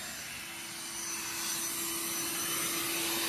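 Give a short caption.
Electric blower forcing air through a swimming pool's main drain line to blow the water out for winterizing: a steady motor whine over rushing air.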